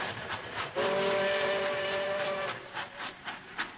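Steam locomotive whistle blowing one long, steady two-note chord in the middle, with rhythmic steam puffs, about four a second, before and after it.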